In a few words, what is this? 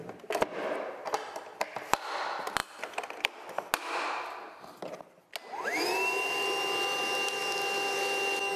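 wet/dry vacuum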